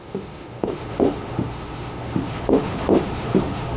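A pen or stylus writing on a large interactive display board: a run of light taps and short scratching strokes as the characters are drawn, irregularly spaced.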